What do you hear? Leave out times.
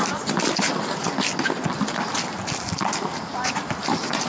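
Low-compression red tennis ball being struck by junior rackets and bouncing on a hard court: a string of irregular sharp knocks.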